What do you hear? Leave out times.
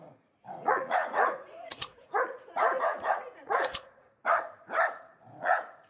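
Indian Spitz barking repeatedly in quick, high-pitched yaps, in runs broken by two short pauses.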